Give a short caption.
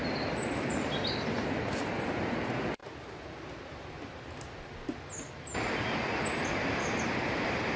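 Small birds giving short, high chirps over a steady rushing outdoor background noise.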